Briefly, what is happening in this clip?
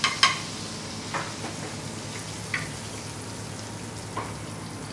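Butter sizzling in a pan around a beef fillet as a spoon bastes it.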